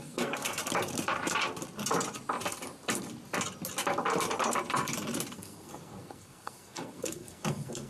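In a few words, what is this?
fish flapping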